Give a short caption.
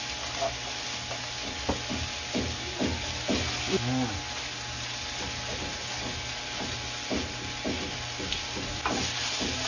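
String beans and pork sizzling in a wok as a ladle stirs them, scraping and clinking against the sides of the pan.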